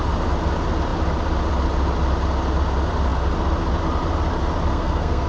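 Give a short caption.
Steady low rumble of a motor vehicle on the road.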